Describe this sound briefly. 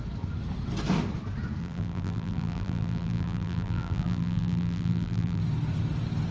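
A steady low engine hum runs throughout.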